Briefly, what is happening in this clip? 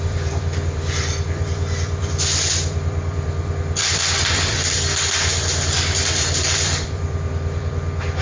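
Electric arc welding.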